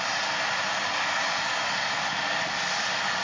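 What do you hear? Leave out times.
Jet engines of an Embraer E175 airliner, twin General Electric CF34-8E turbofans, whining steadily at low power as the aircraft taxis. The pitch holds level throughout, with several high tones over a rushing noise.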